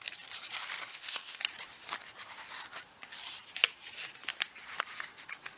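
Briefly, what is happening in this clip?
Origami paper rustling and crackling as fingers fold, tuck and press creases, with many crisp sharp ticks from the paper.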